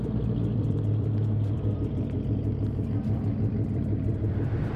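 2014 Ford Mustang GT's 5.0-litre V8 running steadily at low revs, a low exhaust hum, as the car rolls slowly backwards.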